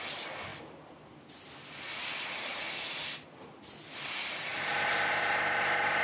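Dual-action airbrush, fed by a compressor, spraying thinned white acrylic paint in three hissing bursts with short pauses between them. About four seconds in, a heat gun starts and its fan motor runs up to a steady whine, louder than the airbrush, to set the paint.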